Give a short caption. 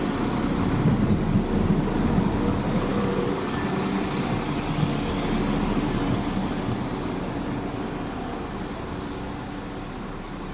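West Midlands Railway Class 172 Turbostar diesel multiple unit pulling away along the platform, its underfloor diesel engines running with a steady hum and a few knocks from the wheels on the track.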